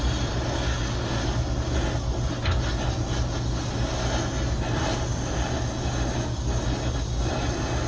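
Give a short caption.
Brazing torch flame hissing steadily as it heats the brazed joint of a TXV to unsweat the valve from its copper line.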